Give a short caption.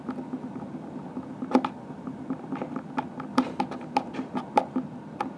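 Small plastic Littlest Pet Shop poodle figurine tapped and bounced by hand on a hard floor.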